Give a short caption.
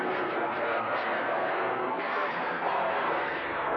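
Garbled voices received over CB radio on channel 28 skip, thin and cut off in the highs, buried in constant static. Steady low hum tones run underneath.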